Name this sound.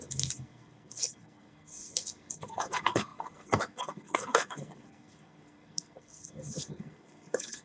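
card handling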